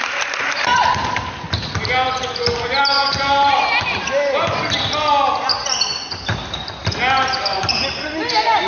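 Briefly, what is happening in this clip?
Basketball game in progress: a ball bouncing repeatedly on the hardwood court, with players shouting short calls to one another throughout.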